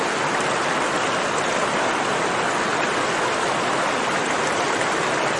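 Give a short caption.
Mountain river flowing: a steady, unbroken rush of water with no pauses or changes.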